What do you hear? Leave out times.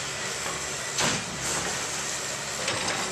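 Excavator's diesel engine running steadily as its bucket crushes and drops the broken wood and siding of a demolished garage, with repeated sharp cracks and crashes of splintering debris.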